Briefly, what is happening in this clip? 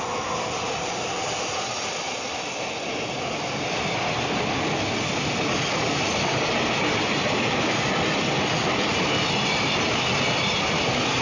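A freight train hauled by a JR Freight EF66 electric locomotive, with a long string of container wagons, passes close by.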